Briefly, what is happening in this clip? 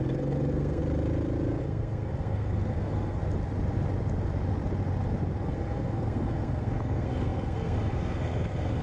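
Kawasaki KLR650's single-cylinder four-stroke engine running steadily as the motorcycle rides along a dirt road.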